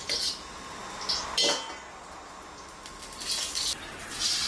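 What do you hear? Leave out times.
A metal ladle clanking and scraping in a wok during stir-frying.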